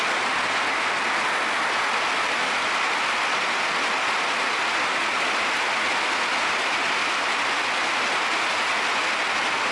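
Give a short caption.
Hailstorm: hail and rain pouring down hard, a dense, steady roar with no let-up.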